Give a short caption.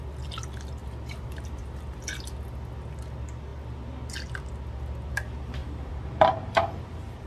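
Water poured from a plastic measuring cup into a pan of braising pork hock, with scattered drips and small pops of liquid over a steady low hum.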